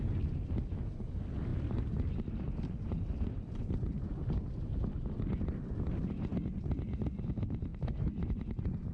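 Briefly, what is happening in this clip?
Heavy wind buffeting on the microphone of a moving enduro dirt bike, loud and steady, with a low engine rumble underneath.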